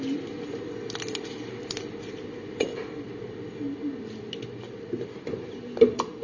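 Fluffy slime being squeezed and pressed by hand on a wooden table, giving irregular sharp little pops and crackles with soft squishes between them.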